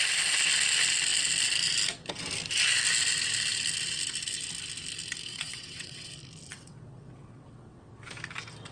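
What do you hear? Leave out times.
Die-cast toy police pickup trucks being handled and run along a wooden tabletop: scattered small clicks and scrapes, and several rolling noises.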